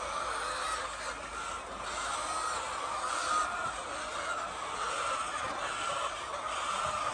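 A large flock of chickens clucking and calling continuously, a dense steady chatter.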